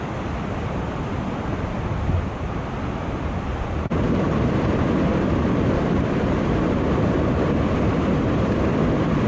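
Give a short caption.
Steady rushing of a waterfall's falling water.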